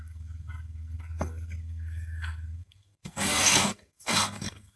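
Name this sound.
handling noise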